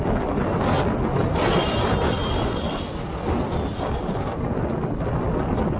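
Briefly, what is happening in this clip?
Steady rush of wind and road noise from a moving vehicle.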